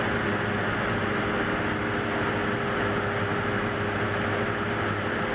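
Single-engine light aircraft's propeller engine droning steadily in cruise, heard in the cockpit.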